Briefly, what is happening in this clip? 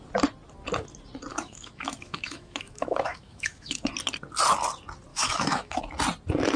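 Close-miked eating.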